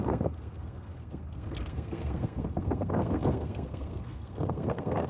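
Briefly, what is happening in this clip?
Classic Land Rover driving over a rough desert track: a steady low engine and road rumble, with wind buffeting the microphone in uneven gusts.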